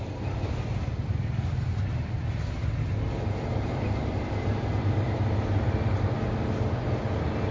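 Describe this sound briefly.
Steady low rumble of street traffic, with wind buffeting the microphone.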